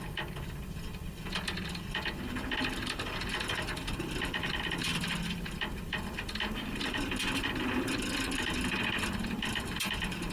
contact mic on babystay
the city, the country & me: july 8, 2011
Workum, The Netherlands, 8 July 2011